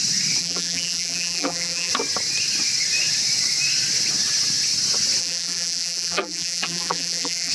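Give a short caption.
Kitchen knife slicing garlic cloves on a wooden cutting board: scattered sharp taps.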